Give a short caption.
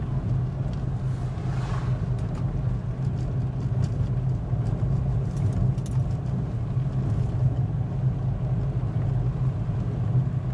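A car driving at a steady pace, heard from inside the cabin: a constant low hum of engine and road noise that holds even throughout.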